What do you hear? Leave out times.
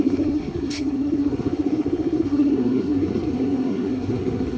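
Engine of a modified off-road 4x4 competition vehicle running steadily.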